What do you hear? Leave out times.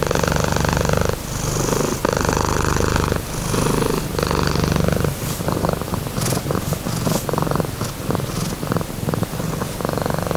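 Domestic cat purring steadily.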